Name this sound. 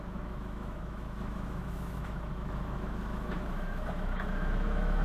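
telehandler engine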